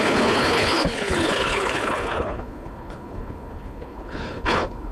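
Battery chainsaw with a freshly sharpened chain cutting through a log at full speed. About a second in the cut finishes with a sharp knock, and the motor winds down with a falling whine. A short knock near the end.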